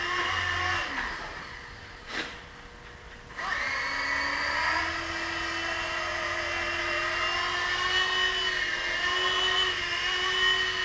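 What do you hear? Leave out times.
Small electric Blade RC helicopter, its motor and rotors whining steadily.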